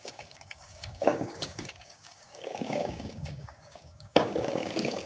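Cattle moving about in a wet, muddy pen, their hooves squelching and splashing in the mud in irregular bursts. The loudest comes suddenly about four and a half seconds in.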